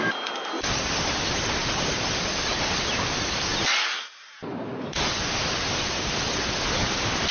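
Ryobi single-action electric polisher with a sponge buff running against a car door's painted panel, buffing in fine compound. It gives a steady rushing noise in two stretches, with a short break about three and a half seconds in, and each stretch starts and stops abruptly.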